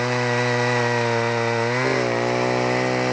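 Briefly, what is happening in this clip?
Vintage McCulloch 895 two-stroke chainsaw cutting through a large log at full throttle, its engine pitch wavering up and down as the chain loads and eases in the wood.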